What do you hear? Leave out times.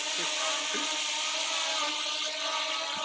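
Small quadcopter drone hovering close by, its propellers giving a steady whine in several pitches at once.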